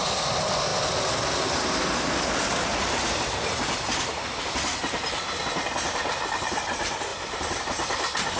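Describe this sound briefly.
EH500 electric locomotive passing close by.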